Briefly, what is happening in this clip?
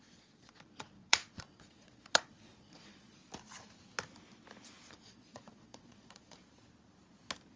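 Plastic Blu-ray cases being handled: scattered sharp clicks and taps.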